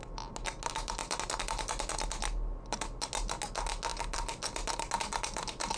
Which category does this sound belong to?
Sound effects > Objects / House appliances